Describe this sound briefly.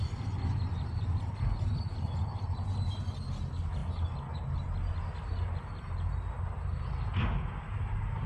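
Crawler bulldozer at work: its diesel engine runs steadily under a thin, steady high squeal from the steel tracks.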